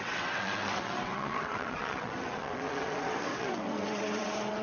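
Track cars' engines running hard at speed on the circuit. A bit over halfway through, the engine note drops sharply as a driver lifts or changes gear, then climbs slowly again.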